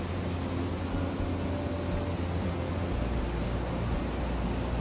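Steady rushing of water falling down Kegon Falls, a 97-metre waterfall.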